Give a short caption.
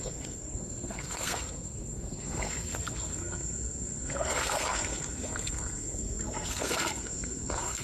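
Bare feet wading through shallow water and wet grass.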